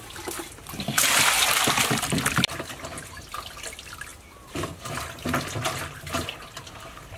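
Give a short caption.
Hands washing in water in a large stainless steel bowl.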